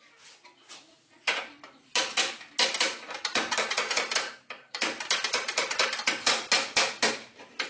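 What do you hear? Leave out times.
Hand hammer striking the steel front frame rail (longeron) of a Volvo S60 to straighten the bent rail.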